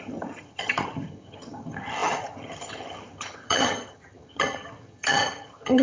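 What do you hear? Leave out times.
Metal spoons and chopsticks clinking against ceramic bowls and plates while eating, as a handful of sharp separate clinks.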